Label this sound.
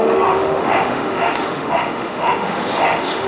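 dog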